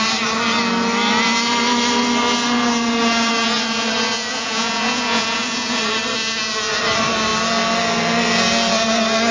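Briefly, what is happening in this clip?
Several radio-controlled racing boats' small two-stroke engines running flat out as they lap the course, their high buzzing overlapping and wavering in pitch as boats pass by.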